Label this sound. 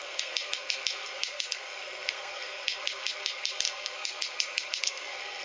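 hammer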